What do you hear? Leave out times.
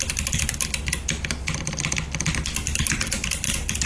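Continuous typing on an aluminium KFE mechanical keyboard with lubed Greetech Black linear switches on 55 g springs, a polycarbonate plate and PBT keycaps.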